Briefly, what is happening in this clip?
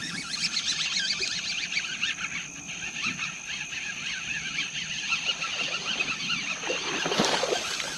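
Steady night chorus of insects and frogs: two constant shrill trills at different pitches.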